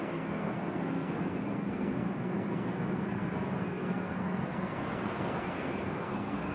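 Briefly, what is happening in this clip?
Diesel engines of vintage transit buses running as they approach in a line, over steady highway traffic.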